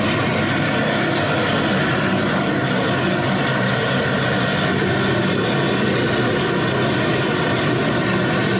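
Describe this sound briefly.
Petrol engine of a high-pressure drain jetter running steadily under load while water is jetted down the drain to clear a paper blockage.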